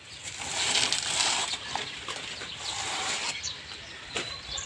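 Dry banana leaves and leaf sheaths rustling and tearing as they are pulled off a banana plant's trunk by hand, in two louder stretches about a second and about two and a half seconds in.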